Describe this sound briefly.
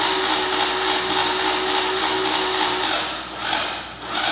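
Cordless drill driving a small screw into the aluminium insert jammed inside a broken fishing rod section.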